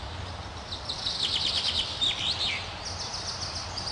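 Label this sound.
birds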